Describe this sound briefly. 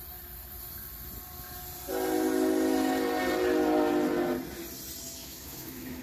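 Diesel freight locomotives sounding their air horns in a series of short and long blasts, with the rumble of the passing trains between the blasts.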